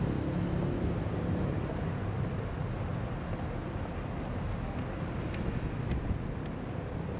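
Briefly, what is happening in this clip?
City road traffic.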